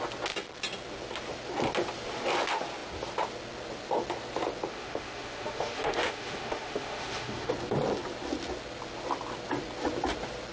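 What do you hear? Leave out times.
Scattered light clicks and knocks at irregular intervals.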